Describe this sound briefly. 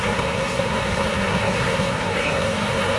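Engine of a modified off-road 4x4 running steadily, its pitch and level holding even throughout.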